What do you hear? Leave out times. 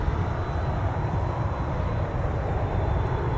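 Boeing 757-200 jet engines on final approach and flare to landing, a steady jet rumble, with a faint steady high whine through much of it.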